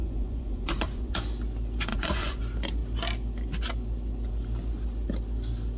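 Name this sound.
makeup compact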